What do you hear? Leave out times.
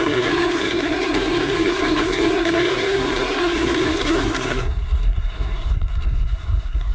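Union Pacific 844's steam chime whistle sounds a chord in three blasts.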